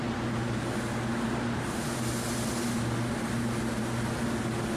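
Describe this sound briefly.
New York City Subway R179 train pulling into the station and slowing: a rumble of wheels on rail that grows louder.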